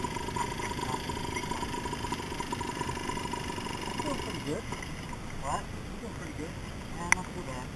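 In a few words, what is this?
voices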